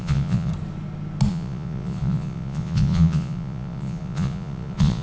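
Scattered computer keyboard and mouse clicks, a few irregular taps with the sharpest two near the end, over a steady low hum.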